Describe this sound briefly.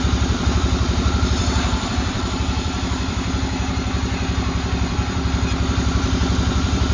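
Large sawmill bandsaw running steadily while ripping boards of soft albasia wood.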